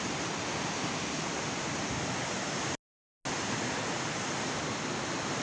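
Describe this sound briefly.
Fast-flowing floodwater rushing and churning in a torrent, a steady loud water noise.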